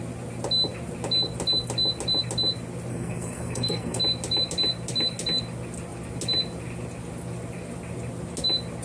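Instant Pot Duo control panel beeping once for each press of its + button: fifteen short high beeps, in two quick runs of six, then one, then two, as the cook time is stepped up a minute per beep from 45 minutes to an hour.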